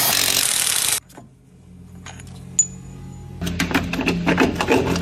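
Cordless impact driver running on a loosened engine-mount bolt for just over a second, then cutting off abruptly. A single sharp metallic tick follows, then a run of irregular light metallic clicks and knocks as the mount and its bolts are handled.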